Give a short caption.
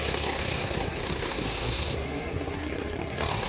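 A homemade sander driven by a microwave oven's shaded-pole fan motor runs with a low steady hum.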